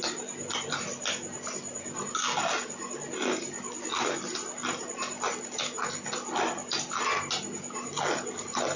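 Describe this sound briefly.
A person eating rice and kadhi by hand close to the microphone: wet chewing and lip smacks in an irregular run of short clicks, over a steady faint high-pitched whine.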